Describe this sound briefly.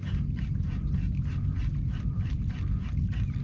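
Kayak under way while trolling.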